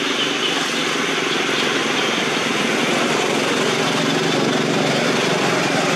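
A motor engine's drone that swells to a peak about four to five seconds in and then eases off, over a steady outdoor hiss.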